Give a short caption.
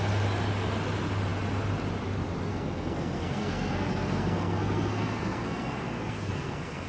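A motor vehicle's engine running nearby as a steady low hum.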